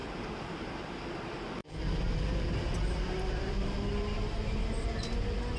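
Mumbai suburban local electric train: first steady platform noise as a train pulls in, then, after an abrupt cut about one and a half seconds in, the loud rumble inside a crowded moving carriage with a whine slowly rising in pitch as the train gathers speed. The sound cuts off abruptly near the end.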